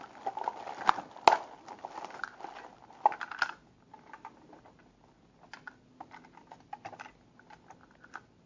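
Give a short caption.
Thin clear plastic bag crinkling and rustling as hands rummage through it, with scattered sharp clicks and knocks of hard plastic toys being handled.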